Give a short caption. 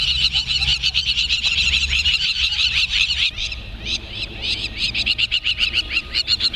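Crowned lapwings (crowned plovers) calling in rapid, repeated alarm notes with hardly a break: agitated birds defending their ground against a dog.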